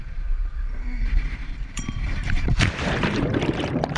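Wind buffeting a chest-mounted action camera as the wearer swings and falls, then a splash a little under three seconds in as he plunges into a muddy water pit, followed by churning water.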